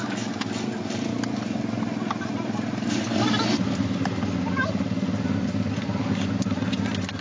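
An engine running steadily in the background, with scattered clicks and cracks as a car tail light lens is pried off its plastic housing with a screwdriver. There is a louder scraping crack about three seconds in.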